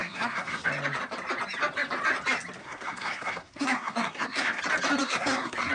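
A flock of ducks quacking loudly, many calls overlapping in a constant racket, with a brief lull a little before three and a half seconds in.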